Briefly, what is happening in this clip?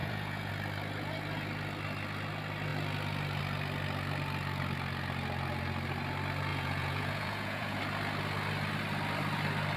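Massey Ferguson 246 Dynatrack tractor's three-cylinder diesel engine running steadily under load while driving a rotary tiller through wet paddy mud.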